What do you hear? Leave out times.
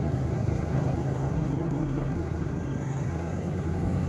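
Ford Mustang's engine held at steady revs on the drag-strip start line.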